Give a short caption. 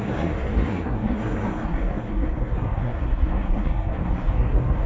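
Pan Am Railways freight train rolling past: a steady rumble with the wheels clicking over the rail joints.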